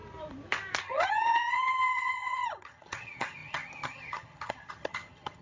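Spectators clapping, with one loud, high-pitched "woo" cheer that rises and is held for about a second and a half, then a fainter high second call while the clapping goes on.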